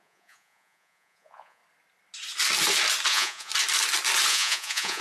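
A sheet of baking paper pulled from its roll and crumpled, a loud crackly rustling that starts about two seconds in and lasts about three seconds. A few faint taps come before it.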